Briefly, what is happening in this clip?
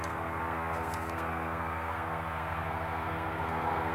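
Claas Lexion 750 combine harvester working through maize with its corn header, its engine and threshing machinery running steadily.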